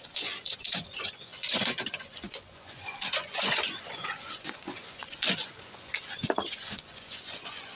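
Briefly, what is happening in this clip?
Irregular sharp cracks, clicks and rustles of feet and bodies pushing through dry brush and grass, with twigs snapping.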